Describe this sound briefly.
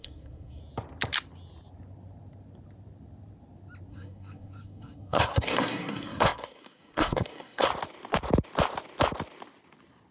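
Metallic clicks as a 7-round magazine is seated in a Walther PPS M2 9mm pistol and the slide is closed.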